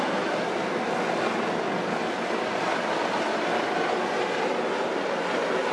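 Helicopter flying overhead: steady, loud engine and rotor noise.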